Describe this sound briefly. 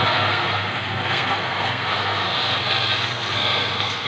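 Gas welding torch hissing steadily as the silencer is welded onto the exhaust pipe, over a steady low hum.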